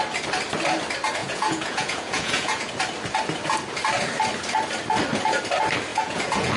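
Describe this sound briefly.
Pencil scratching on paper in quick, repeated strokes.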